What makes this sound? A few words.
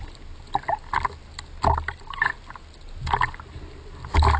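water splashing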